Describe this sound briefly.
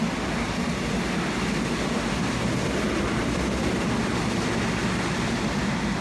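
Seoul Line 1 electric commuter train (EMU) passing along the rails, its wheels and running gear giving a steady rumble.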